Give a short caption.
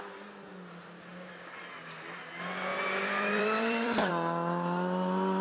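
Rally car engine under hard acceleration.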